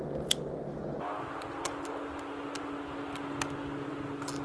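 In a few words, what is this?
clicks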